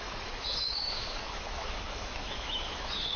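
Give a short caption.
Small songbirds chirping and trilling in clusters of short high notes.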